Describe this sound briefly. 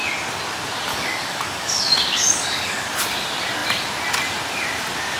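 Tropical forest ambience.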